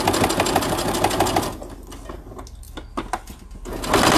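Domestic electric sewing machine stitching a seam, a rapid even run of needle strokes that stops a little under two seconds in. A few light clicks in the pause, then the machine starts stitching again near the end, louder.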